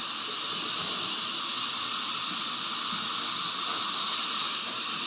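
Dental suction running with a steady, even hiss, drawing air through a NOLA dry-field system, a combined cheek retractor and suction device.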